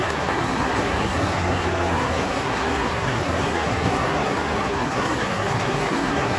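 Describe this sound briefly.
River water rushing steadily over shallow rocky riffles.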